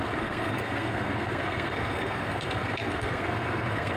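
Steady low hum and rumble of a running motor. About three seconds in, a plastic soft-drink bottle gives one sharp click as it is handled for a drink.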